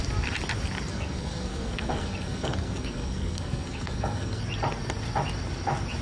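Two cats chewing dry kibble, with irregular crisp crunches and clicks as they bite and eat from a plastic bowl.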